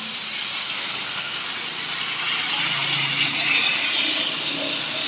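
Rain and hail falling steadily on a wet road, with cars and a motorcycle driving through the slush, tyres hissing on the wet road. The passing traffic is loudest about two to four seconds in.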